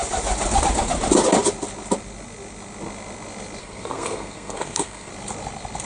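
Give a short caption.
Feral pigeons loose in a small room.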